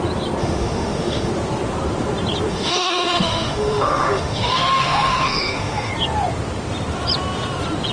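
A farm animal bleating, two long wavering bleats about three and four and a half seconds in with a shorter one between them, and small birds chirping now and then.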